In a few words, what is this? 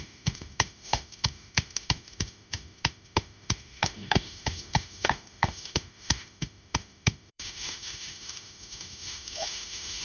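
mortar and pestle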